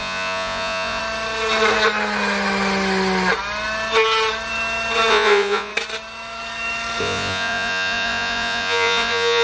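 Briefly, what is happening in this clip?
Handheld Dremel-style rotary tool running at high speed, its whine dipping in pitch again and again as the spinning bit is pressed into the plastic caps on the gauge housing's pins to drill them out.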